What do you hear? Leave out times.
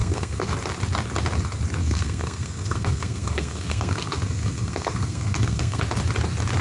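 Light rain: scattered, irregular drops ticking and pattering faintly on the fabric of a patio umbrella overhead, over a low steady rumble.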